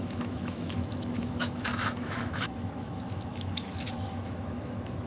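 Scattered light clicks, scuffs and rustles, with a cluster of louder crunchy rustles about two seconds in, as baby Holland lop rabbits move about on a playpen mat and nibble around a wicker tunnel, over a steady low hum.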